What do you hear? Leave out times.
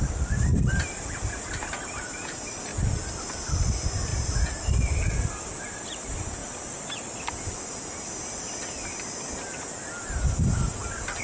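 Steady high-pitched drone of insects in forest, with scattered short bird chirps over it. A few brief low thumps break in.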